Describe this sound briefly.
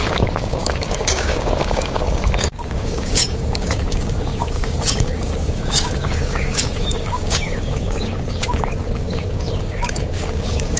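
A metal spatula stirring a simmering fish curry in a steel kadai: scattered light clicks and scrapes against the pan over a faint bubbling hiss.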